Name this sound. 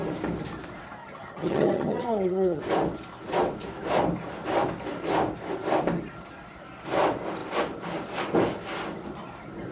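hose water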